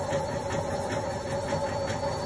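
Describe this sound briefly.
Indesit front-loading washing machine running on a quick wash.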